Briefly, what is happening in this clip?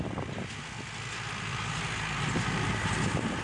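A motor vehicle engine running steadily at low revs, with a few faint knocks over it.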